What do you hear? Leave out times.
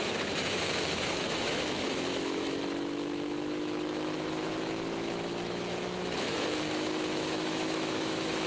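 KTM 950 Super Moto's V-twin engine pulling along under way, its pitch climbing gently and stepping at gear changes several times, over steady wind rush on the microphone. The engine is held to about half revs by a fuel pump problem.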